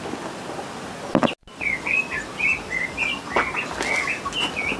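A single sharp knock about a second in, then a small bird chirping repeatedly in short notes that bend up and down.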